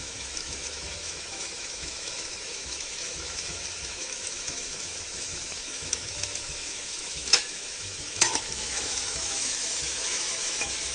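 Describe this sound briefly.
Raw chicken pieces sizzling in hot oil and masala in a pressure cooker.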